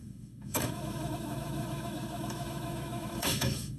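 Technics RS-D180W cassette deck: a transport key clicks down about three-quarters of a second in and the tape fast-forwards with a steady motor whir. A sharper key click stops it about three and a half seconds in.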